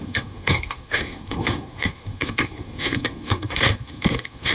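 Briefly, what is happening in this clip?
Irregular clicks and light taps of a part being pressed and worked back onto the metal base of a Brother KH840 knitting machine carriage, its hooks catching as it is fitted. The fit is stiff.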